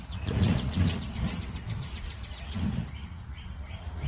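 A small bird sings outdoors: a fast trill of high, falling chirps for the first few seconds, then a few short repeated notes, over a low rumble.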